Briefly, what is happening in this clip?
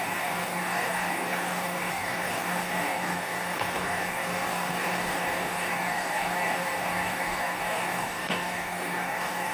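Electric heat gun blowing steadily, its motor and fan giving an even rush with a steady hum, while it heats the rubber boot of a seat-belt latch to soften it. A few light handling ticks.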